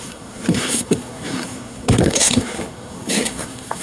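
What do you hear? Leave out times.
Suede safety boots with rubber soles being handled and set down on a countertop: several knocks and scuffs.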